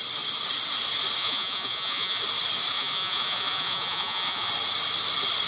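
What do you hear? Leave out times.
Vertical sawmill band saw ripping lengthwise through a large squared log: a steady, high-pitched hissing whine of the blade cutting wood.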